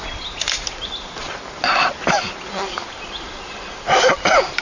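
Sharp metallic clicks from an 1860 Colt Army percussion revolver being handled while it is loaded with paper cartridges. There are about five short clicks, the last two close together near the end.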